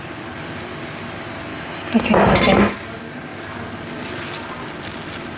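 A glass dish knocking and clinking against a glass salad bowl once, for under a second, about two seconds in, as sliced avocado is tipped into the bowl.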